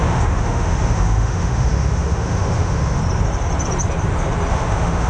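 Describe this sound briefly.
Double-decker bus in motion, heard from the upper deck: a steady low engine and road rumble, with a faint high-pitched whine running through it.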